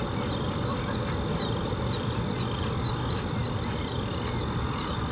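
High, arched chirping calls repeat about twice a second over a low steady background. Near the end a cow starts a long moo.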